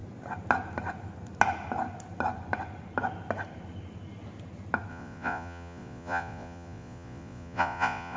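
A spatula stirring and scraping chopped dried fruit and fried onion around a nonstick frying pan, with irregular knocks against the pan, each giving a short ring.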